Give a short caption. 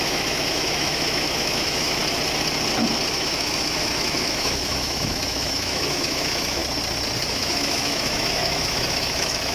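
Crane truck's engine idling steadily.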